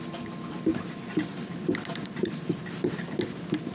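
Marker writing on a whiteboard: a faint, irregular run of short squeaks and taps as each letter is stroked out.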